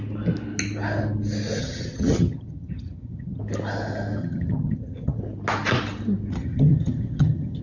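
Sharp breaths and hissing exhales through a mouth burning from spicy noodles, over a steady low hum. Several clicks and knocks from a plastic bottle and cups being handled come near the end, the loudest a thump about six and a half seconds in.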